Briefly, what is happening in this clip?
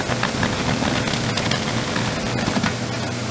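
Soldering iron melting solder and rosin flux on circuit-board pads: a steady sizzling hiss with scattered small crackles, over a steady low hum.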